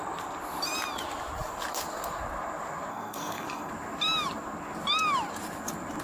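Kittens mewing: three short, high, rising-and-falling mews, a faint one after about a second and two clearer ones a second apart past the middle. One sharp click comes between them.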